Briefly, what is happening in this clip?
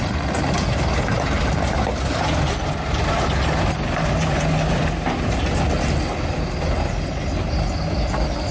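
A steady high-pitched drone with a few short calls.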